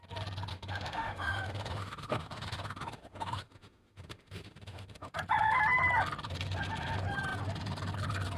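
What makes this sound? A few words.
rooster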